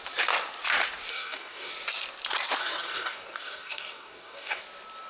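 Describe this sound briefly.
Footsteps crunching on rubble and broken debris.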